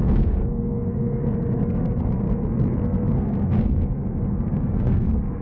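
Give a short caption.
Road noise of a car driving at steady speed: a continuous low rumble of tyres and engine.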